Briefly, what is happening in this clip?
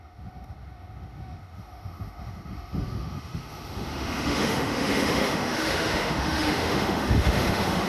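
Level crossing warning alarm ringing with a steady tone.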